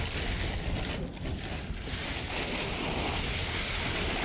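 Strong wind buffeting the microphone: a steady low rumble under a rushing hiss that swells in the second half.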